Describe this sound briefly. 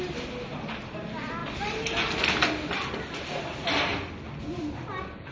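Indistinct voices of adults and children talking.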